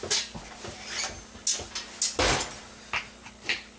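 Short metallic clicks and clinks from brass rifle cases being handled at a Lee bench press fitted with an RCBS primer pocket swager, with one heavier thump about two and a half seconds in.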